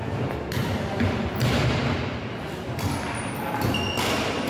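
Badminton play in a sports hall: rackets hitting the shuttlecock in a series of sharp knocks, the loudest about one and a half seconds in.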